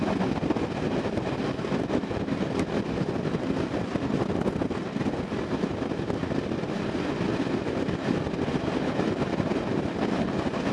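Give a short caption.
Passenger train hauled by a BR Standard 2-6-4T steam tank locomotive, heard from an open carriage window: a steady running rumble of the coaches on the rails.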